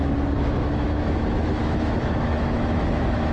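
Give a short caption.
Motorcycle engine running under way, heard from the rider's own bike, over a steady rush of wind and road noise. The engine pitch rises and falls a few times with throttle and gear changes.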